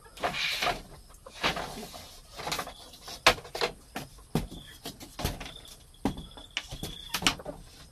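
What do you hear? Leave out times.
Chickens clucking, mixed with a string of short, sharp knocks and clicks.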